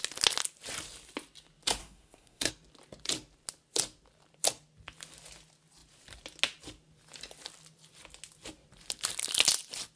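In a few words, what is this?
slime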